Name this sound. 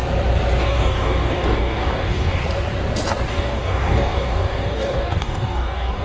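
car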